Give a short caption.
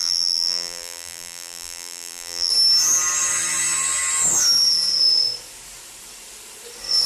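Hurco VMX60t CNC mill cutting 304 stainless steel with a 10 mm carbide end mill at 2500 rpm, 15 mm deep, under flood coolant.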